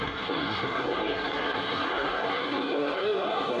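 A 160-metre AM transceiver's loudspeaker giving out steady band noise and static. About two seconds in, a station's voice comes through the noise.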